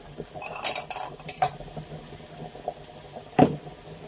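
A few sharp clinks and knocks of kitchen utensils and cookware, the loudest a heavier knock about three and a half seconds in.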